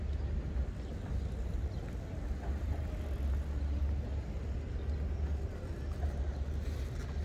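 Open-air city ambience: a steady low rumble with an even wash of distant noise over it and no single clear event.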